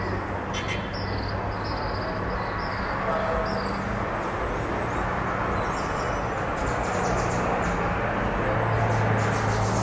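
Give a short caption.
Outdoor ambience.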